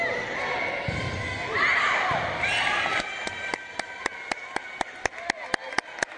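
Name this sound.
ball bounce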